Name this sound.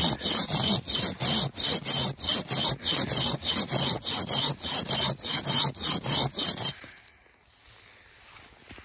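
hand saw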